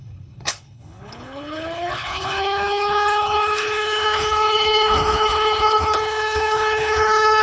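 A small 24-volt electromechanical rotor siren. A sharp click comes about half a second in, then the siren winds up in a rising wail that levels off into a steady tone after a couple of seconds and holds.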